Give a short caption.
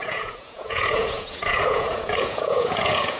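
Fallow bucks croaking in the rut.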